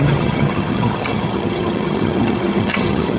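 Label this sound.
cover door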